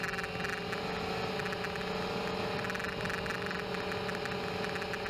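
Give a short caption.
Blade 200QX quadcopter's motors and propellers whirring, heard from on board the aircraft.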